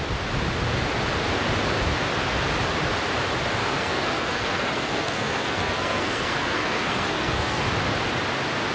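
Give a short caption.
Steady rushing noise.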